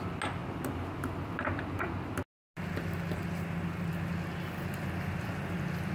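A few sharp clicks and knocks of kitchen utensils being handled over a steady low hum, then after a brief dropout only a steady low hum and hiss.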